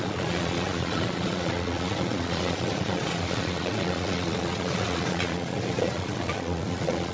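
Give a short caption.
Stir-frying flat rice noodles in a wok over a high gas flame: a steady rush of the burner and sizzling, with a metal wok spatula scraping and clanking against the wok now and then.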